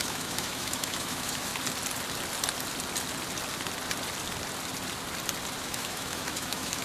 Rain in a corn field, near
REC: Rode NT-2
17 November 2015, ~03:00